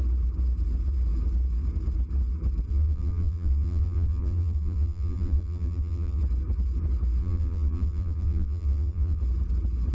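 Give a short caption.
Steady, heavy low rumble of wind buffeting the microphone of a camera moving along a road, mixed with road noise.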